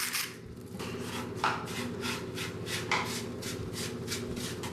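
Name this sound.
hands mixing breadcrumbs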